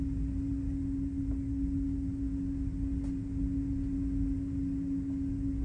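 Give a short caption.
Cabin sound of a Boeing 777-200 taxiing: a steady hum from its Pratt & Whitney PW4077 engines at taxi power over a low, uneven rumble, with a few faint ticks.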